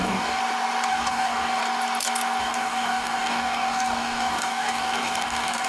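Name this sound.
screwdriver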